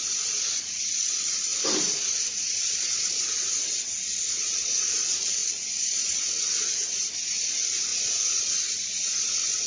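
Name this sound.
robot motor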